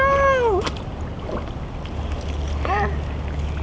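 A toddler's high, whiny voice: one long drawn-out "Nooo", held and then falling in pitch at the end, followed by a short second cry about three seconds in.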